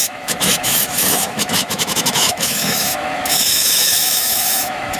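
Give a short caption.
Turning tool cutting the inside of an acacia-wood vase on a spinning wood lathe.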